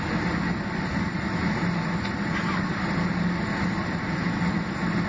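Steady cabin noise inside a Boeing 767-300ER during taxi: its General Electric CF6-80C2B6 turbofan engines running at taxi power, heard through the fuselage as an even rush with a steady low hum.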